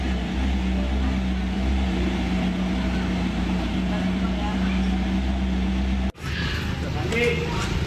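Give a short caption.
Ferrari sports car engine running steadily at idle, a loud low hum.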